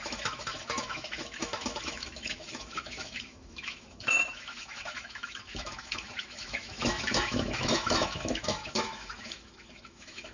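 Whisk beating a liquid dressing of oil, mustard and vinegar in a stainless steel bowl: rapid sloshing, swishing strokes with the wires scraping against the metal. A sharp clink against the bowl about four seconds in is the loudest moment, and the whisking grows louder for a couple of seconds later on.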